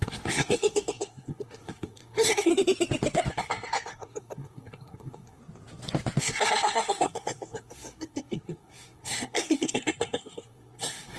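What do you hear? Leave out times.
Pomeranian growling in play while worrying a toy.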